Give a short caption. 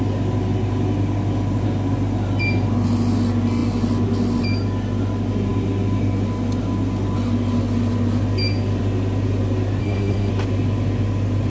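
Cornley K-Lite 3 electrolyte analyzer running a test on a QC sample.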